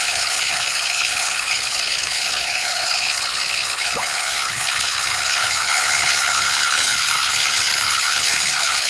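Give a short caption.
Electric gear motor of a homemade model tractor whining steadily as it drags a small disc harrow through sand.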